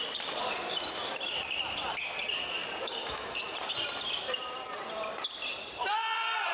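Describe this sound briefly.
Badminton doubles rallies in an echoing sports hall: sharp racket strikes on the shuttlecock and a few shoes squeaking on the court floor, over spectators' talking and calls.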